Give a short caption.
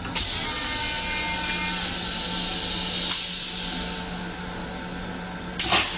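An M7 railcar's restroom toilet and sink running in turn.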